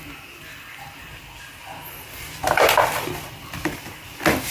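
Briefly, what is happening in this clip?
Light knocks and a brief clatter from a plastic food container being handled.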